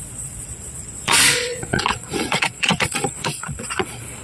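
A regulated PCP air rifle fires once, a sharp crack with a short fading tail. About half a second later a string of quick clicks and clacks follows for about two seconds.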